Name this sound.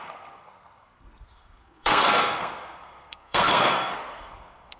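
pistol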